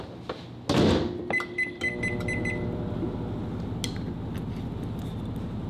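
Microwave oven door shut with a thump, then a quick run of high keypad beeps as it is set, and the oven starts running with a steady low hum.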